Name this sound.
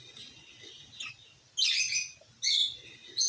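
bird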